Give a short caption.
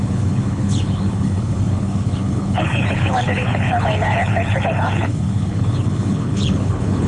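Airbus A320-family jet taking off in the distance: a steady low rumble.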